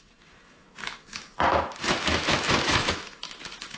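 Plastic zip-top bag crinkling and rustling as powdered sugar is tipped into it from a glass measuring cup over chocolate-coated cereal. It comes as a close run of light crinkles and ticks, starting about one and a half seconds in and lasting about two seconds.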